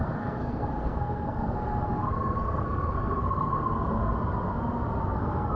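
LRT Ampang line train running between stations, heard from inside the carriage: a steady rumble of wheels on rail under a high whine. The whine jumps up in pitch about one and a half seconds in, then slowly sinks.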